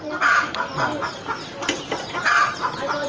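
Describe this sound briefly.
Chickens clucking.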